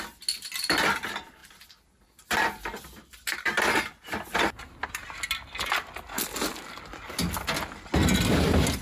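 Metal spray paint cans clinking and knocking against each other as they are handled in plastic milk crates. Just after eight seconds comes the loudest sound, a heavy thump and rattle as a crate full of cans is set down in a pickup truck bed.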